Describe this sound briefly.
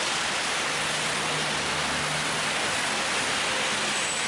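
Steady hiss of heavy rain mixed with car tyres swishing along a wet multi-lane road.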